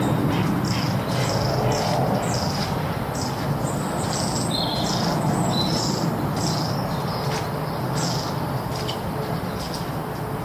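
Songbirds chirping, with many short high notes throughout, over a steady low rumble.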